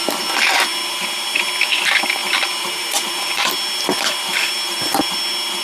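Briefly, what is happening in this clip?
Scattered light clicks and knocks of small parts and wires being handled and set down on a wooden table. Under them runs the faint steady hum of a 3D printer working in the background.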